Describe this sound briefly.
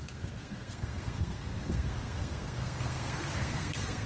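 A car passing on the street below.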